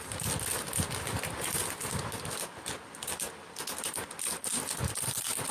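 Rapid, irregular light clicks and clatter of small hard objects being handled, in uneven clusters that grow busier near the end.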